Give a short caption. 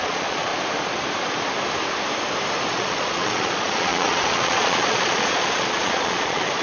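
Ocean surf breaking on the shore.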